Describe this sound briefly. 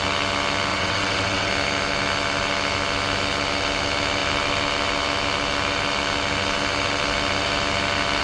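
Paramotor engine and propeller running steadily in level flight, a constant drone that holds the same pitch and level throughout.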